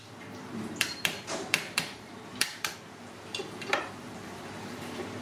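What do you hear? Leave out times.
Cleaver striking a cooked mud crab claw on a wooden chopping block to crack its shell.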